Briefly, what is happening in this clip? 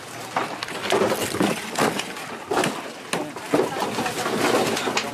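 Packs of plastic water bottles in shrink-wrap being lifted and handled: a steady run of crinkling plastic and light knocks, with voices in the background.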